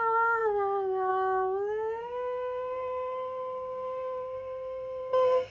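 A woman's voice holding a long wordless note: it rises in pitch about one and a half seconds in and then holds steady for about three seconds, swelling briefly louder just before it stops near the end.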